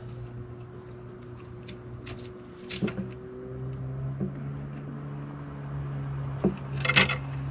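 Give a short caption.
Steady high-pitched insect chirring from the riverside mangroves, with scattered sharp knocks and clicks of fishing gear being handled on a small boat.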